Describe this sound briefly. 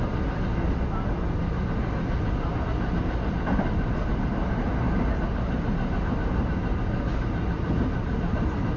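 Electric commuter train running along the track, heard from inside the driver's cab: a steady rolling rumble of wheels on rails.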